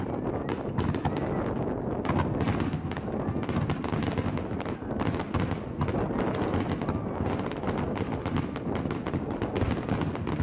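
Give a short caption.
Aerial fireworks display in a rapid barrage: many shells bursting in quick succession, their bangs overlapping with hardly a pause.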